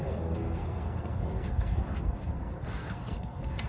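Low wind rumble on the microphone, with a few faint clicks.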